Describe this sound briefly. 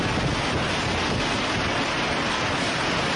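Tornado-force wind buffeting a phone microphone: a loud, steady rush of wind noise with no let-up.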